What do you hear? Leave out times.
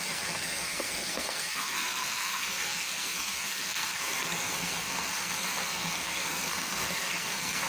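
Forest stream water running with a steady hiss, with a few faint clicks.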